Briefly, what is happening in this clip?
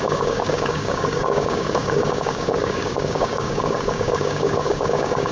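Pan of rosehips in water boiling on the stove, bubbling steadily with many small irregular pops, the heat just turned down to bring it to a simmer.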